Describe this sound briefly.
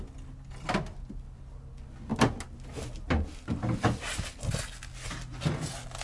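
Front bumper of a Lancia Delta Integrale being worked loose and drawn off the car: a string of irregular knocks and clunks, with a faint low steady hum underneath.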